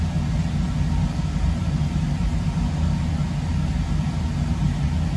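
A steady low mechanical hum, even and unbroken, such as a fan or motor running.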